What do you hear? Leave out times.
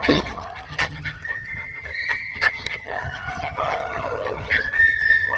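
Young dogs whining.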